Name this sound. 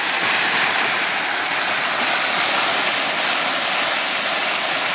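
floodwater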